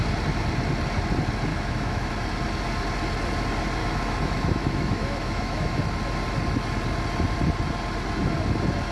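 Fire truck's engine and pump running steadily, a constant machine drone with a few held tones, as the aerial ladder sprays water. Near the end it cuts off abruptly, leaving quieter, uneven outdoor noise.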